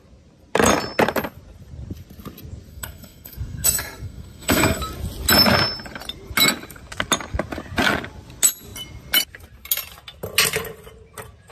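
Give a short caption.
Rusty steel bicycle parts clinking and clanking as they are handled and set down.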